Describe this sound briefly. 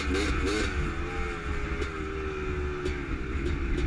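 Honda TRX250R's two-stroke single-cylinder engine running under load on a dirt trail, its pitch rising and falling as the throttle opens and closes. Wind buffets the microphone as a low rumble, and short knocks and clatter come from the quad over rough ground.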